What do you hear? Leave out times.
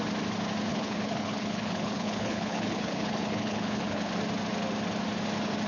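Vibratory finishing bowl running, its load of triangular ceramic tumbling media churning round the bowl with a steady, loud rattling hiss over a constant machine hum.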